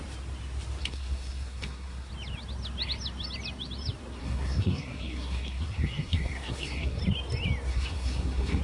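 A small bird singing in two spells of quick, gliding chirps, over a steady low rumble with a few soft thumps.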